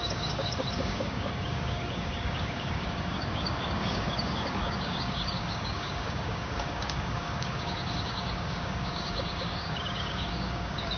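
Birds chirping in runs of short, high notes, with quicker trilled runs in the last few seconds, over a steady low outdoor rumble and a faint steady hum.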